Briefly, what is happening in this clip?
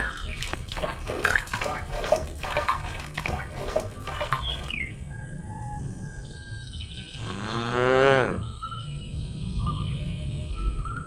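Small birds chirping in short repeated phrases over a steady hiss, with splashes and trickles of water as a tiny metal scoop dips into and pours from a toy pool.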